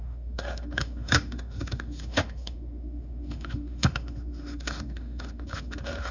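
Plastic clicks and light scraping as a cassette tape is handled and pushed into the open cassette compartment of a Sony WM-EX808 Walkman, with a few sharp clicks standing out, over a faint steady hum.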